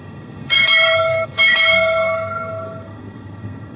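A bell rung twice, about a second apart. Each strike is sudden, and the second cuts off the first and then rings away over a second or so.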